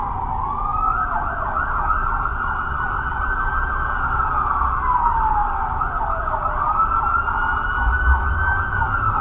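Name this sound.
siren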